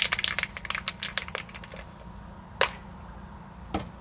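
Aerosol spray paint can being shaken, its mixing ball rattling rapidly inside for about two seconds, then stopping; a single sharp click follows about a second later and another near the end.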